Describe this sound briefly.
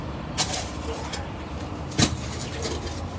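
Long-handled shovel digging into soil.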